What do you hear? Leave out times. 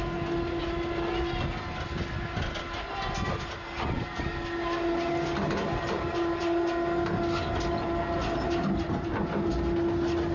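A steady hum holding one pitch with fainter overtones, over a rough, shifting low rumble, likely wind on the microphone.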